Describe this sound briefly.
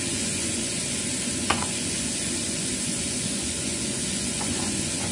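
Pindang fish deep-frying in oil, a steady sizzle.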